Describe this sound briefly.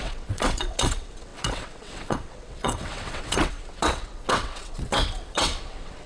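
Hatchet chopping the branches off a fallen conifer trunk.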